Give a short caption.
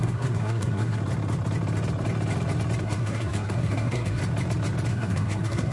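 Yamaha RD250C's air-cooled two-stroke twin engine running steadily at idle with an even, rapid exhaust beat, on a freshly rebuilt top end.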